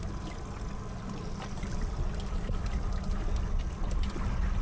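Water sloshing and trickling against the hull of a small boat at sea, over a steady low rumble of wind on the microphone.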